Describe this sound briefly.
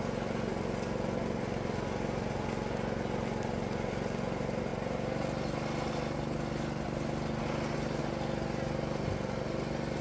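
Motorised sugarcane juicer running, its belt-driven steel rollers humming steadily as peeled sugarcane stalks are fed through and crushed.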